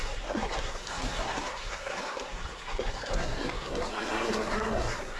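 River water splashing and sloshing as a hooked trout is brought in and an angler wades through the shallows, with scattered knocks and rustles of jacket and gear against the body-worn camera.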